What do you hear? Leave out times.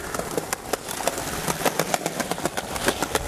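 Skateboard wheels rolling over stone paving: a steady rumble with many small clicks as they cross the slab joints. It ends with a sharp snap of the tail on the ground as the board is popped into a flip trick.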